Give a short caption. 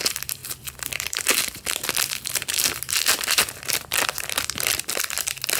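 Green glossy slime being squeezed by hand out of a plastic piping bag.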